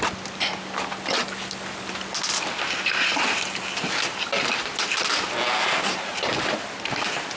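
Irregular footsteps and knocks on a boat dock's walkway, faint, with a low steady hum under them that fades out about four seconds in.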